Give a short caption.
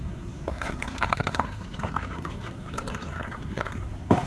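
Chocolate milkshake being poured from a jug into plastic cups, in several spells of liquid splashing and trickling into the cups.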